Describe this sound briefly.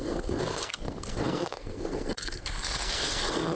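Close-miked chewing and crunching of a mouthful of freezer frost, soft packed white ice crystals crushed between the teeth in continuous, irregular crunches.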